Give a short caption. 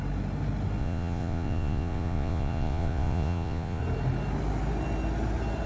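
A Kaystar Pioneer45 4WD all-terrain forklift's engine running steadily as the machine drives through mud.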